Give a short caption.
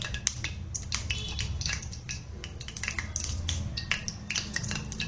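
Rice bran oil heating in a kadai over a gas burner, giving off irregular small crackles and ticks over a low steady rumble.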